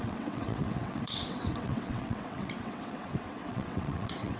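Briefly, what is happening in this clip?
Metal spoons clinking and scraping against bowls as two children eat vermicelli.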